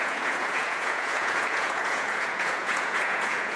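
Audience and panel applauding, a steady dense clapping of many hands.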